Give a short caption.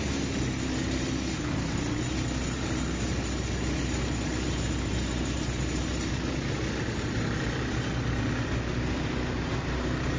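ATV engine running steadily at low speed.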